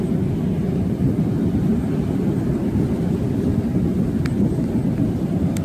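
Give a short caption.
Rice combine harvester's engine running, a steady low drone.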